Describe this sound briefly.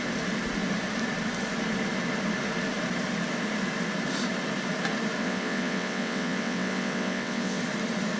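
Eggs and scallops frying in a wok, a steady hiss under a constant hum.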